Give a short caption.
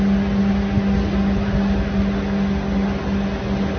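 Backflow incense cone making machine running.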